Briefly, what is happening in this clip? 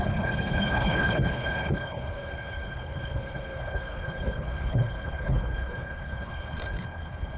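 Stadler FLIRT electric train moving slowly through a station, with a steady high electric whine and a few sharp knocks from the wheels.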